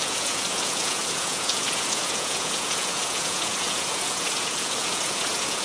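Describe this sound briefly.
Steady rain falling on leafy trees, an even hiss of drops on wet leaves.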